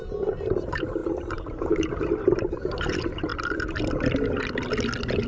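Water rushing and bubbling around a submerged camera, a continuous noisy churn with crackles.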